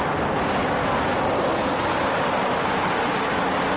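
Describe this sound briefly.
Dense multi-lane freeway traffic: a steady wash of tyre noise and engines from cars and trucks passing below.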